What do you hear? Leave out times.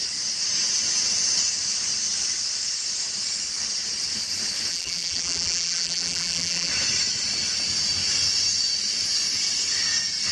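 Loaded coal gondola cars rolling past on steel wheels, a steady high hiss of wheels on rail with a faint thin squeal running through it.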